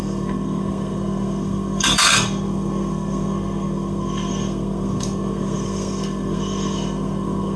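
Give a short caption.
A steady low mechanical hum runs throughout. Over it come sparse faint taps of a knife blade cutting through rolled puff pastry and meeting the granite counter.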